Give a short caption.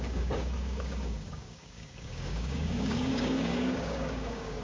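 Land Rover Discovery 1's V8 engine working hard as it crawls over wet rock.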